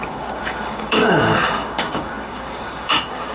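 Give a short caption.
Hand cutters snipping off staples left in wood sheathing.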